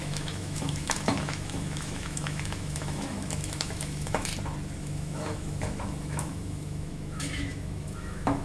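Rice-flour koozh vathal (fryums) sizzling in hot oil in a kadai, with scattered clicks and scrapes from a perforated steel skimmer stirring and lifting them out.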